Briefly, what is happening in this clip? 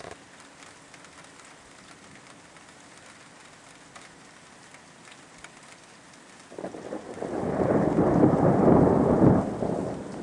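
Thunderstorm: steady rain falling.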